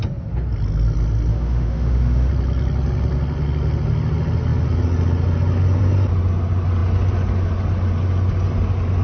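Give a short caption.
Heavy vehicle's engine running as it is driven, its revs rising and falling.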